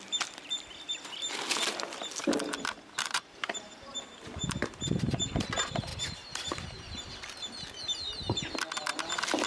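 Fish pieces being mixed with cornflour and masala in a metal vessel: irregular clinks and knocks with rough handling noise around the middle. Birds chirp in the background.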